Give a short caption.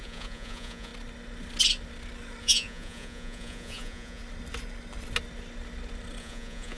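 Watercolor pencil drawing on a stretched canvas: short, scratchy strokes come at irregular intervals over a steady low hum.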